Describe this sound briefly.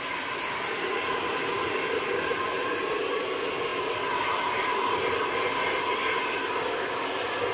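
Handheld hair dryer blowing steadily, its sound wavering slightly as it is moved about over a wet dog's fur.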